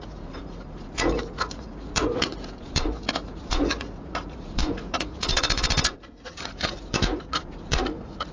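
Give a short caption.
Small hammer peening steel rivets that fix a hinge to a steel helmet: irregular sharp metallic taps, with a few longer stretches of steady noise in between.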